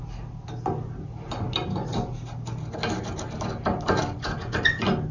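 Chrome bonnet nut of an old Delta shower valve being handled and fitted onto the valve body by hand: a run of small irregular metal clicks and scrapes, over a low steady hum.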